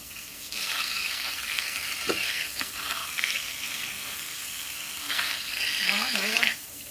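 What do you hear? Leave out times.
Water spraying from a garden hose nozzle onto plastic sheeting and a gutted wild boar carcass, hissing and splattering in repeated swells, louder and softer as the stream is moved over the meat.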